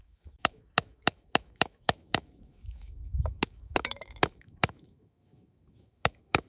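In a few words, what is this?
coconut tapping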